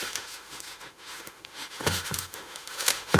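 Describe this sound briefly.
Parchment paper crinkling and rustling in irregular crackly bursts as it is handled on a tabletop.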